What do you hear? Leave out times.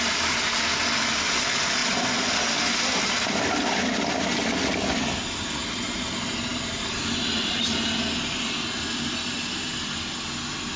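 Sloan Flushmate pressure-assist toilet finishing its flush.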